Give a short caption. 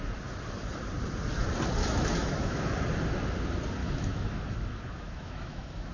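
Sea waves breaking on a pebble beach.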